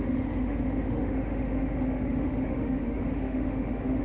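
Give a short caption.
Steady low drone of a ferry's engines and onboard machinery, with a strong, even hum.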